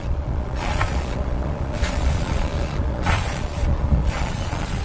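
Aerosol brake cleaner hissing out in several short bursts, sprayed onto a rear drum brake assembly to flush out built-up brake dust.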